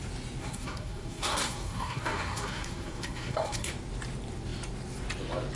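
Metal fork clinking and scraping against a ceramic plate, a few scattered clicks, while noodles are eaten.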